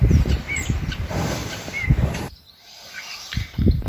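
Hands working dry garden soil around seedlings, soft scraping, rustling and dull taps, with two short faint bird chirps about a second apart. The sound drops almost to nothing for about a second after two and a half seconds.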